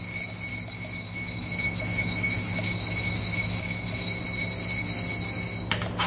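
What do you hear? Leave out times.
Coffee beans rattling and clinking inside a handheld ceramic roaster as it is swirled over a gas flame.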